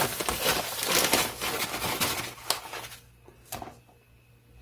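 Plastic bag of powdered sugar rustling and crinkling as a measuring cup scoops from it, for about three seconds. Then it goes quiet apart from one light tap near the end.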